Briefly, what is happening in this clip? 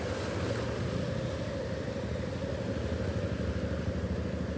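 Motorcycle and car engines running steadily as the vehicles drive through muddy floodwater on a street, mixed with the steady rush and splash of the water.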